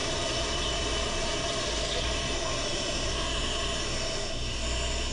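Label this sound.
faucet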